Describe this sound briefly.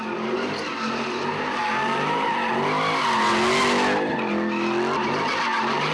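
Car engine revving up and down repeatedly while the tyres squeal and skid, as a car drifts in donuts.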